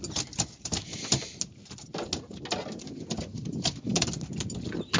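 Freshly landed dorado (mahi-mahi) thrashing on a boat deck: a fast, irregular series of slaps and knocks, with some rattling.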